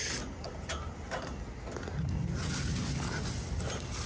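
Light rustling and a few small snaps of dry vine and grass stems being pulled from the louvered metal grille of an AC condenser, with a low rumble from about halfway through.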